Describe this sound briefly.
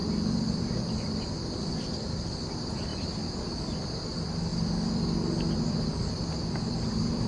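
Steady chorus of crickets and other insects, a continuous high trill of a late-summer evening field.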